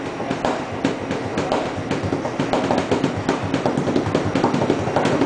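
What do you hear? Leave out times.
Hands drumming fast on a countertop: a quick, dense stream of rhythmic taps and slaps from fingers and palms.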